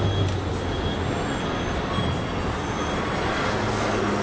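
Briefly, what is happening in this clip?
Street traffic: the engine of a large road vehicle such as a bus or truck running close by, a steady low rumble and hum.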